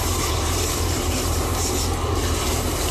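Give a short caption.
Water running from a handheld shower sprayer, spraying steadily onto a dog's wet coat and into the bathtub, with a low hum underneath.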